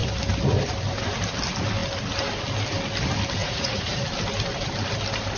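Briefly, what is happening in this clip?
A patty shallow-frying in oil in a frying pan: a steady sizzling hiss with scattered crackles and a few sharper pops.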